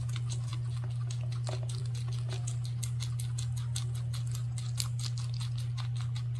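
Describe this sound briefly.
Two guinea pigs chewing crisp crown daisy (tong ho) stems and leaves: quick crunching clicks that come in clusters, with a few sharper snaps, over a steady low hum.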